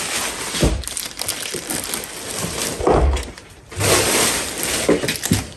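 Plastic wrapping crinkling as the plastic-wrapped handle of a portable fridge-freezer is handled, with a few light knocks in between.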